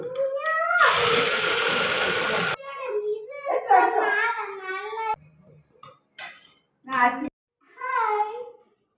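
High, pitch-bending voices, a small child's among them, in short untranscribed bursts. A loud hiss starts suddenly about half a second in and cuts off sharply about two seconds later.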